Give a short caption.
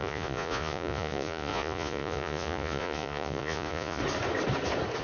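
Steam-hauled passenger train running along the line, heard from an open carriage window: the coaches' wheels clicking over the rail joints over a steady rumble and rush of air.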